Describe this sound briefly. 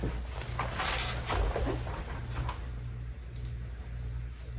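A person sitting down at a computer desk.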